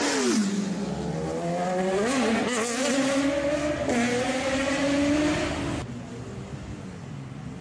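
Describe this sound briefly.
BMW S1000RR inline-four sportbike engine revving hard, its pitch sweeping up and down several times.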